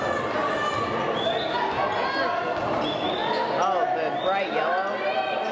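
A basketball being dribbled and played on a hardwood gym floor, with short high squeaks of shoes and a crowd talking, all echoing in a large gym.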